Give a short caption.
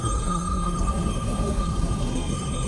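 Helicopter engine and rotors running steadily, a constant rumble with a high steady whine on top.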